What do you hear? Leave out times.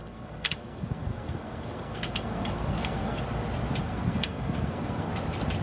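Small sharp clicks and clinks of pliers working on the metal and plastic parts of a printer's scanner assembly, scattered irregularly.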